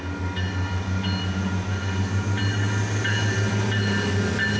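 A railroad crossing bell rings in even strokes, about one and a half a second, over the low rumble of a train that grows louder toward the end.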